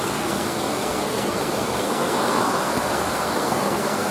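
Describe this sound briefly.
Steady rushing of running water and aeration in a live seafood holding tank, with a faint low hum underneath.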